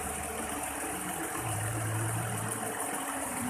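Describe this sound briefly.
Industrial fagoting sewing machine running with a steady mechanical hum.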